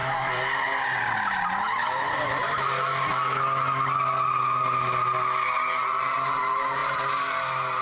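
Pickup truck doing donuts: the engine is held at steady high revs while the tyres squeal continuously, spinning and sliding on the pavement.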